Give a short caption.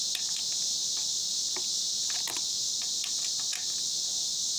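A steady, high-pitched insect chorus, with a dozen or so scattered metallic clicks from a torque wrench and socket tightening cylinder head bolts.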